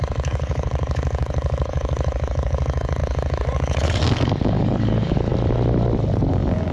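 Two-wheel tractor's small engine running with an even pulsing beat, then picking up speed about three and a half seconds in as the machine drives off, with a short burst of hiss at that moment.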